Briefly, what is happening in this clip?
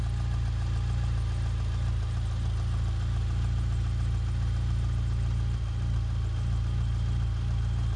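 Mitsubishi 4G63 DOHC 16-valve inline-four engine idling steadily, with a noise that the owner finds strange and cannot place.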